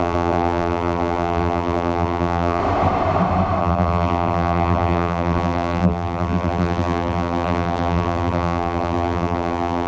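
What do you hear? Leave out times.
Running noise inside a 1977 Siemens-Duewag U2 light-rail car under way: a steady rumble of wheels on rail.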